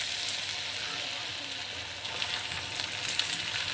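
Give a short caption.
Masala-coated raw banana and potato pieces deep-frying in hot oil in a clay pot.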